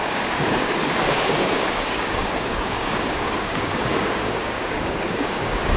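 Shallow freshwater stream running across a sand and gravel beach into the sea: a steady rush of water.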